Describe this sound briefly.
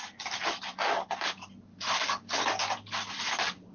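A string of faint, uneven rustling and scraping noises: something being handled off-camera.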